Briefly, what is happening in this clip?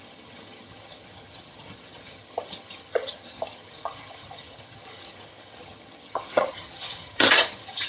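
Shaving brush working lather over the face: scattered soft squishes and light clicks.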